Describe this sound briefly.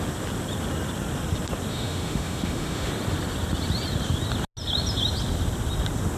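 Outdoor ambience: small birds chirping and singing over a steady hiss.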